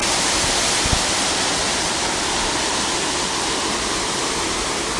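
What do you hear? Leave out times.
A steady, even rushing noise.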